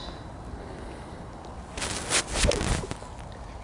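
Golf four-iron swung through thick rough: a swish of the club lasting under a second, ending in one sharp strike of the ball and grass about two-thirds of the way through.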